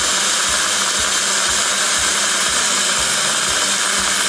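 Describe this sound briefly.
Tap water running from a bathroom faucet into a filling sink.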